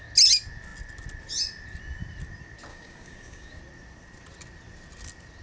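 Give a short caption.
Female papa-capim (yellow-bellied seedeater) calls.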